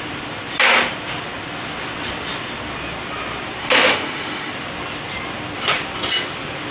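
Sharp knocks from chenda work on a metal tensioning frame: two loud ones about three seconds apart, then two fainter ones near the end.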